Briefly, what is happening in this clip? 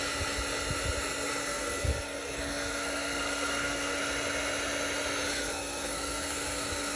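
Handheld heat gun running steadily, its fan blowing with a constant whine over wet epoxy resin to pop surface bubbles.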